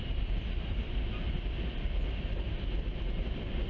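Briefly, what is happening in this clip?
Loaded coal hopper cars of a freight train rolling steadily past, with the continuous rumble and clatter of steel wheels on the rails.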